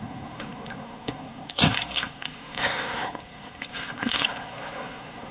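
Spring-loaded desoldering pump (solder sucker) fired with a sharp snap about one and a half seconds in, sucking molten solder off a capacitor joint. A short scraping noise follows about a second later, then another sharp click near the end.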